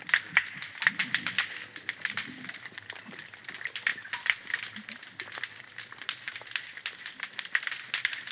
Loch Moidart - Alpheidae (pistol shrimp) Before a Storm
Recorded with an Aquarian Audio h2a hydrophone and a Sound Devices MixPre-3 (mono)
UK